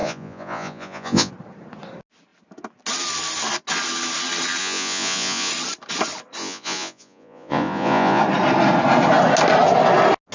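A pencil scratching along a steel ruler, then a power drill with a hole saw running and cutting a round hole through a wooden board: two steady runs of about three seconds each, with a few short bursts between them.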